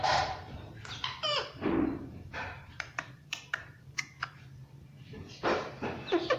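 Indian ringneck parakeet giving short raspy calls that bend in pitch, with a run of sharp clicks from its beak tapping the toy's plastic bars about halfway through.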